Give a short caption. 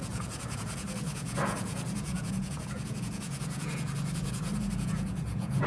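Colored pencil shading on paper: a faint, steady scratching rub of the lead across the sheet, with a few soft knocks along the way.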